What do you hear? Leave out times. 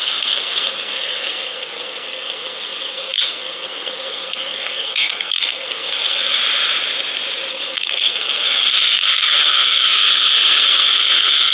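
Water rushing past a GoFish underwater camera's housing as it moves on its line, heard as a hiss with a slowly shifting tone.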